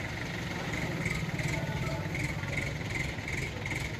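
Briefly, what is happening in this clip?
Heavy vehicle engine idling steadily.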